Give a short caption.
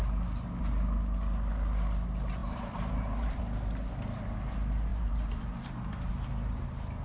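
Low, steady rumble of an engine running, with a faint hum in it.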